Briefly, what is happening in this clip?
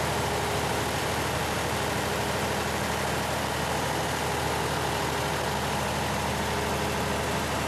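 Freshly rebuilt Cummins Big Cam NT855 inline-six turbo diesel running steadily at an even speed, mounted in a generator set.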